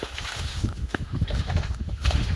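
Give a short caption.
Shallow muddy water splashing and sloshing as a large carp thrashes and a person wades through it, with wind buffeting the microphone as a low rumble.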